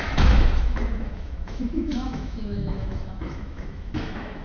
Quartier des Bruyères, Ottignies-Louvain-la-Neuve, Belgique - End of a course
End of a course, students are discussing and go away to the next course.